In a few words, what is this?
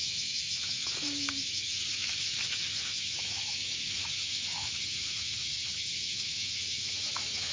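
insects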